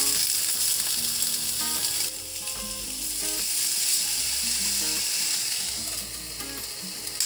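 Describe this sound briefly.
Fish fillets frying on aluminium foil in a frying pan.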